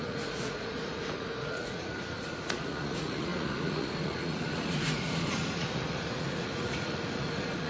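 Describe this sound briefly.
Steady motor hum with a constant mid-pitched tone, and a few faint clicks.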